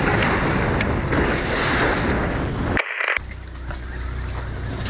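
Boat under way on open water, with wind buffeting the microphone over the rush of water and the low drone of the engine. The sound cuts out abruptly about three seconds in, and a quieter, steady low engine hum follows.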